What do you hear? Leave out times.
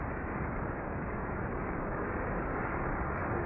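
Onboard roar of the Falcon 1 rocket's first-stage Merlin engine in powered ascent: a steady rushing roar with a dull, muffled top that grows gradually louder.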